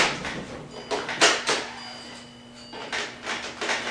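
Short knocks and rattles from hands working the front door of a Cooler Master Cosmos II computer case while feeling for its release, with a lull about two seconds in before a run of smaller knocks.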